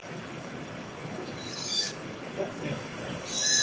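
A goat bleating twice: two short, high-pitched calls about a second and a half apart, the second a little longer and near the end.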